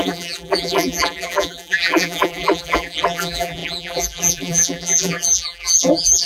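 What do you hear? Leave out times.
Newly hatched chicks peeping constantly in high, falling chirps, mixed with the low, repeated clucking of their broody Italian layer hen.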